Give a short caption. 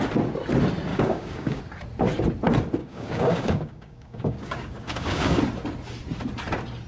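Cardboard boxes of sweet corn being set down and stacked on a wooden trailer bed.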